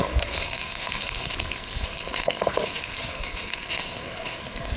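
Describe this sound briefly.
Slices of food frying in oil in a pan over a campfire: a faint steady sizzle.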